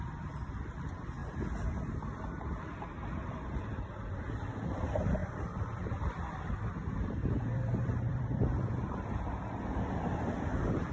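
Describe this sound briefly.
Ford Explorer fire department SUV's engine running at low speed as it reverses slowly.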